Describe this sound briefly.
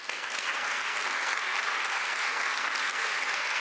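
Large audience applauding: near silence.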